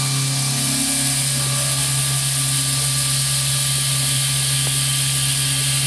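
CNC machining center milling a block of 316 stainless steel: a loud, steady low hum from the cutting with a dense hiss over it, starting suddenly at the beginning.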